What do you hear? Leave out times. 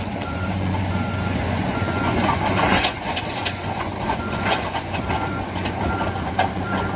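Komatsu D85EX crawler dozer's diesel engine running steadily as the machine backs up and pushes forward.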